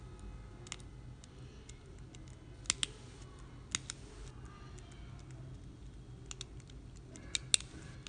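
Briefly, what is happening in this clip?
Sharp, irregular metallic clicks and ticks of needle-nose pliers working the metal frame tabs of a PS4 DualShock 4 controller's analog stick module, about a dozen in all, over a steady low hum.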